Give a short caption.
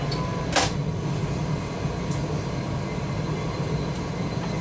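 Electric passenger train running along the line, heard from the driver's cab as a steady deep rumble of wheels on rail.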